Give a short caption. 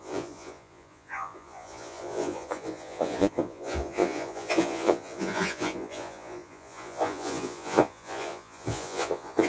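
A fabric duffel bag being handled.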